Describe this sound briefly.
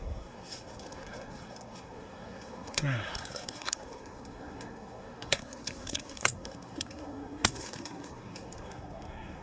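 Ice climbing on lead: repeated sharp strikes and knocks of ice tools and crampons on ice, with metal gear clinking, over a low steady hum.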